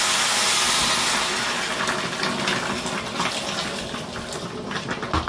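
Water poured from an electric kettle into an enamelled cast-iron cocotte of vegetables. It makes a steady gushing pour that is strongest at first and then eases off, with a couple of knocks near the end.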